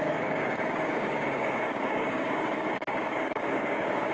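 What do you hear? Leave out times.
Small engine of a motorized bicycle running steadily under way. Its note shifts in pitch a few times.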